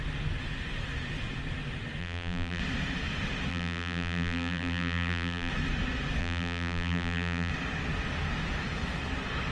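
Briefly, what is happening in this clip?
Running noise of a moving train heard from inside the carriage: a steady rumble.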